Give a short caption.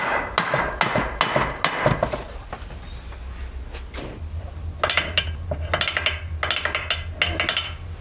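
A mallet tapping the halves of a Puch ZA50 moped engine's aluminium crankcase together over a new gasket.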